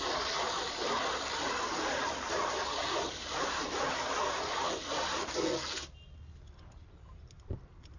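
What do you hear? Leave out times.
Water from a hose spray nozzle hissing as it is sprayed through an air conditioner's dirt-clogged condenser coil to wash it out.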